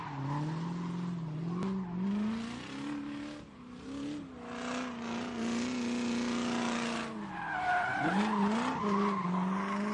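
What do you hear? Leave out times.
Race car engine revving sounds rising and falling in pitch, with tyre-skid squeals.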